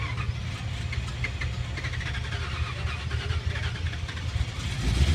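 Vehicle engine idling with a steady low rumble that grows louder about five seconds in.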